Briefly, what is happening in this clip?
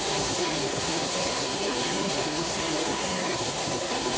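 Aircraft turbine engine running on the apron: a steady dense noise with a thin, high, steady whine running through it.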